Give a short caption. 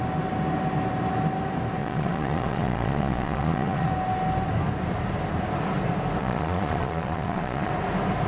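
The gasoline engine of a WWII-era DUKW amphibious "duck" running steadily under way, loud and close.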